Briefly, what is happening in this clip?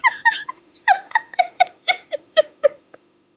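A person giggling helplessly.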